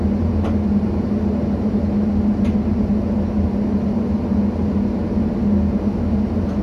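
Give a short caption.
Steady hum of a ČD class 640 RegioPanter electric multiple unit standing at a station, its onboard equipment and ventilation running, heard from the driver's cab. A few faint ticks sound over it.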